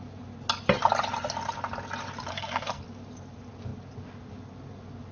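Water from a kitchen tap running into a glass measuring cup for about two seconds, starting about half a second in, then shut off.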